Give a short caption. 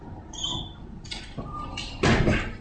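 Scattered rustling and handling noises.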